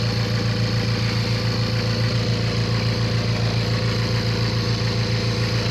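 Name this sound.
car engine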